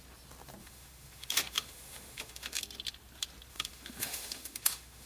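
Scattered clicks and light knocks of a plastic distributor cap being seated and locked down on a Rover V8 distributor, in two clusters about a second and a half and three and a half seconds in, over a steady low hum.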